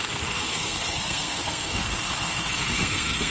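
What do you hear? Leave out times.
Engine-driven band saw running steadily while a log is fed through the blade, the engine's drone under a steady high whine.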